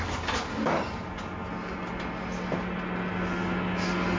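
A single sharp knock about a second in, then a fainter click, over a low steady hum that sets in shortly after the knock.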